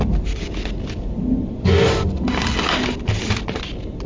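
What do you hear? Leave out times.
Crinkling and tearing of the plastic packaging on a jar of wrapped candies being handled and opened, in irregular short crackles and rustles.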